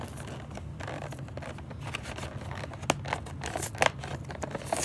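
Hands opening a Bakugan toy's cardboard-and-plastic box: scattered scraping and rustling, with sharp clicks about three and four seconds in.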